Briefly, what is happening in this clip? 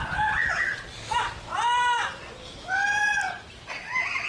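Dog whining in a series of high, pitched cries that rise and fall.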